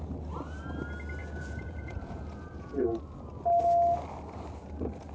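A siren wails once: its pitch rises quickly, then falls slowly over about three seconds, over a steady low hum. A short steady beep sounds about three and a half seconds in.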